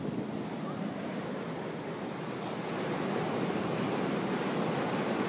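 Ocean surf breaking and foamy water rushing up the beach, a steady rush that swells a little louder in the second half.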